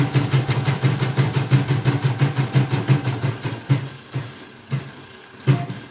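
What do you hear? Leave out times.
Portable computerized embroidery machine stitching in fast, even needle strokes over a steady motor hum.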